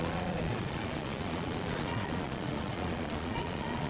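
Steady outdoor street noise of traffic, under a continuous high-pitched cricket trill. A faint distant voice rises and falls in the first half second.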